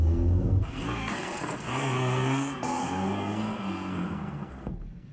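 Car engine revving hard as the car is driven off. Its pitch rises and falls, over a heavy low rumble at the start.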